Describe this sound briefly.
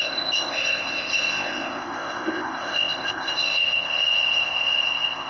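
Flexity Outlook streetcar's wheels squealing as it rounds a tight loop curve: two high steady squealing tones that come and go over the rumble of wheels on the rails.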